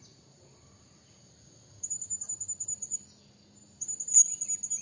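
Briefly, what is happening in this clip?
Blue-crowned hanging parrot calling.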